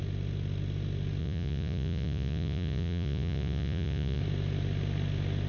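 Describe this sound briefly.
John Deere tractor's diesel engine running at a steady pitch while pulling a stubble plough.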